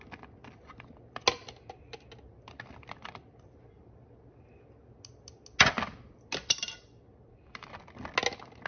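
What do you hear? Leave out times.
Small plastic toy fruits clicking and clattering as they are picked from a plastic bowl and dropped into the sections of a plastic sorting-pie tray.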